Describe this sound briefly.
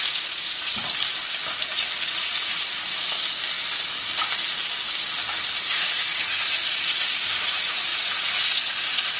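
Rainbow trout pan-frying in a mix of butter and olive oil.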